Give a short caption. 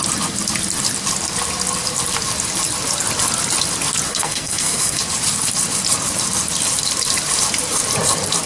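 A sponge rubbing in quick scratchy strokes over a small turtle's hard shell, with running water splashing over the shell and onto tiles.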